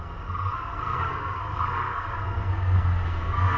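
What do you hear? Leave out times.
Snowmobile engine running under way through the snow, mostly steady.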